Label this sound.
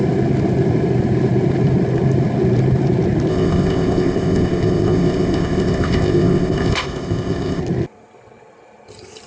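water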